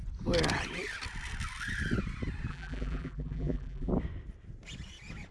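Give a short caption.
Handling noise in a plastic kayak while a heavy hooked fish is played on rod and reel: irregular knocks, rustles and rumbles.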